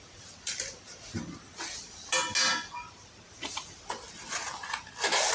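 Steel finger rings clicking and clinking as they are handled and set into a plastic jewellery display tray. There are a few light taps, one sharp ringing clink about two and a half seconds in, and a short rustle near the end.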